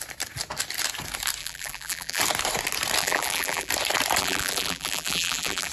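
A 1989-90 NBA Hoops trading card pack's wrapper crinkling as it is torn open, with a louder stretch of tearing and rustling about two seconds in.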